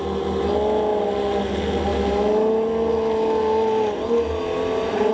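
Quadcopter drone's motors and propellers running in flight: a steady hum of several tones that rise and fall together as the drone turns and tilts, dipping briefly about three-quarters of the way through.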